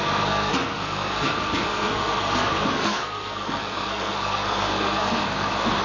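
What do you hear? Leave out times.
Case IH 9250 four-wheel-drive tractor's diesel engine running at low speed as the tractor climbs the ramps onto a lowboy trailer. Its sound dips briefly a few times.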